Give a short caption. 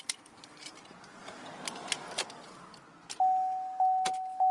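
Keys jangling and clicking at the steering column.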